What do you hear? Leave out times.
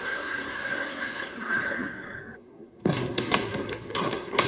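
Small USB mini desk fan running with a steady motor whine.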